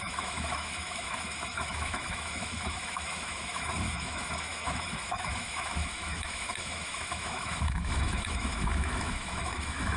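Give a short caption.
Class II–III whitewater rapids rushing steadily past a canoe's bow, heard close up from the hull.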